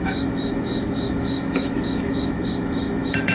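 A metal spoon clinks against a dish four times in quick succession near the end. Underneath runs a faint, high chirping pulse, about three a second.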